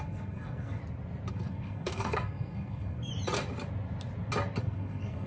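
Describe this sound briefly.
Raw meat pieces being set down one by one on a ceramic plate.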